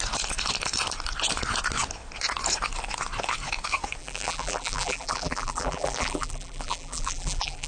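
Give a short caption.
A corgi chewing hand-fed raw meat: a dense run of crunchy, crackling chews and bites, with a few short pauses between mouthfuls.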